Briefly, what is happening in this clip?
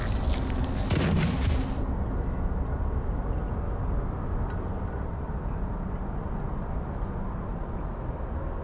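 Horror-film soundtrack.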